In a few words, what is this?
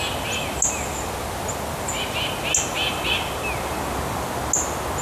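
cardinal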